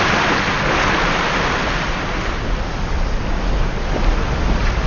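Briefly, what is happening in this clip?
Hunter 41 sailboat sailing in strong wind, heard onboard: a steady rush of water along the hull mixed with wind.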